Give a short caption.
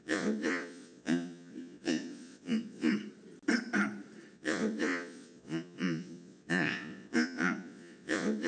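Coughing repeated over and over.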